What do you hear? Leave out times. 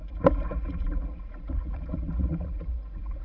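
Water sloshing against a kayak hull with wind rumbling on the microphone and scattered knocks.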